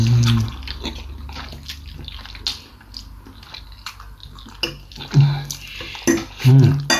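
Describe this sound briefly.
A person slurping and chewing a mouthful of pasta in creamy sauce, with wet mouth clicks and smacks.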